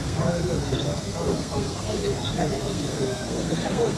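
Live-steam Gauge 3 model locomotive hissing steadily as it runs, with faint voices of people talking in the background.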